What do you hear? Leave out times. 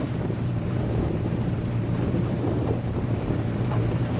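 Small boat's outboard motor running with a steady low hum, while wind buffets the microphone and water rushes past the hull.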